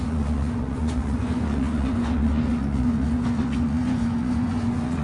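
Steady mechanical hum holding one pitch over a low rumble.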